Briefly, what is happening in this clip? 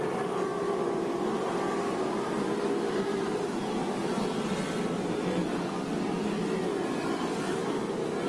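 Many racing outboard powerboat engines at full throttle together, a loud continuous drone in which several engine pitches overlap and waver up and down.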